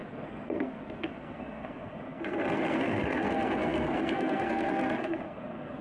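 Electric domestic sewing machine stitching a straight seam through thin cloth: it starts about two and a half seconds in, runs fast with a rapid needle rhythm for about three seconds, then stops. A couple of light clicks come before it, over a steady background hiss.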